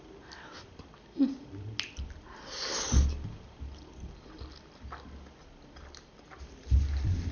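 Close-miked chewing of spaghetti, with wet mouth smacks and small clicks. About two and a half seconds in comes one loud slurp as a noodle strand is sucked in, and near the end a muffled rubbing as a napkin is wiped over the mouth.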